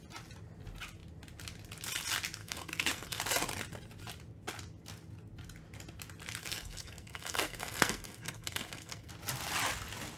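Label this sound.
card pack wrapper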